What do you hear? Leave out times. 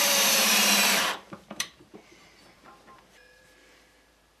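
Cordless drill driving screws through a steel clamp hanger into plywood.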